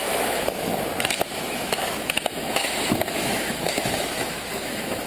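Ice hockey play around the net: skate blades scraping and carving on the ice, with a string of sharp clacks from sticks and puck.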